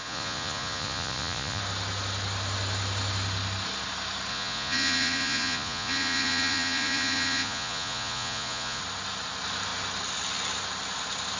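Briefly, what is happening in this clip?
Komatsu HD785-7 haul truck's 12-cylinder diesel engine (SAA12V140E-3) running at idle.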